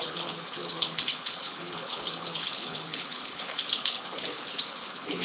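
Kitchen faucet running a steady thin stream into a sink: a continuous splashing hiss with many small spatters.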